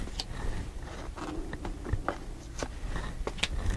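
Tarot cards being drawn and handled: a string of light, irregular clicks and snaps as cards are pulled from the decks and turned over.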